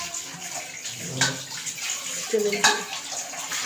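Steady hiss of a gas stove burner's blue flame, turned low under a large aluminium pot to cook biryani on dum. Two sharp clicks about a second and a half and three seconds in.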